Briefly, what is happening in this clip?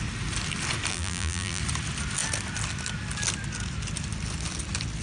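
A cat chewing and gnawing a plant stem and its roots among dry leaves: irregular small crunches and clicks over a steady low rumble.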